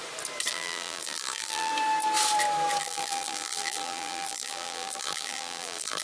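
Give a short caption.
Lipstick tubes clicking and clacking against each other and against the white grid organizer drawer as they are picked out and set back down: many sharp, irregular clicks with short pauses between them.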